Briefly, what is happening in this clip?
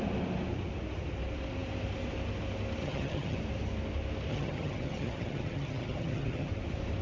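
Ferry engine running with a steady low drone and water noise.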